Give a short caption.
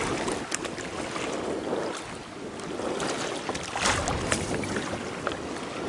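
Wind and choppy water lapping and splashing against a plastic kayak hull.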